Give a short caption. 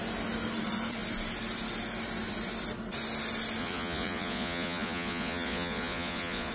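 Sprayer wand misting carpet pre-treatment.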